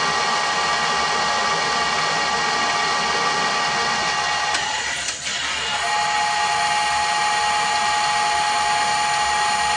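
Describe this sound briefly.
Metal lathe running under power while screw-cutting an M40x1.5 thread, with a steady multi-tone gear whine.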